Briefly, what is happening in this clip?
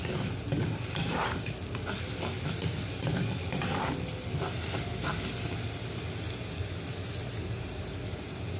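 Crushed and chopped garlic sizzling in oil in a natural stone pot, stirred with a wooden spoon that scrapes and knocks against the stone.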